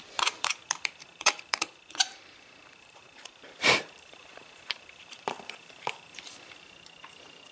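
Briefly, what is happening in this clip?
Small metal parts and hand tools being handled: irregular clicks and taps.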